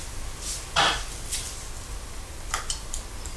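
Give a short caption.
Irregular sharp clicks and taps as a DDR4 laptop RAM module is pushed down into its memory slot and the slot's retaining clips snap, with gloved fingers handling the parts, over a low steady hum.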